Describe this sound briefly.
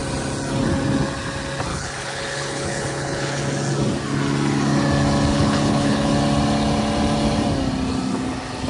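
Outboard motor running at speed over the rush of water and wind. The engine's pitch shifts a few times.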